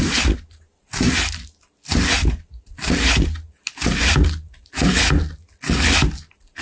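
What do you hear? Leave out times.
Kitchen knife cutting an onion on a wooden cutting board.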